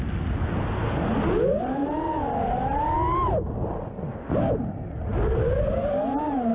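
FPV quadcopter's brushless motors spinning 5-inch props, whining and gliding up and down in pitch with the throttle. About three seconds in, the throttle is chopped and the whine drops away, with a short blip. Then it climbs again, with wind rumble on the onboard microphone.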